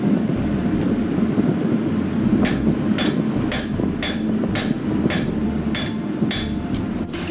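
Hand-held forging hammer striking a hot steel sword blade on an anvil, with about a dozen blows at roughly two a second starting about two and a half seconds in, each with a short metallic ring. A steady low rumble runs underneath throughout.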